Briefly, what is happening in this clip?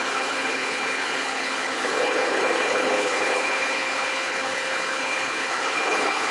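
Robotic floor-mopping cleaner running: a steady motor whir with a thin, steady high whine.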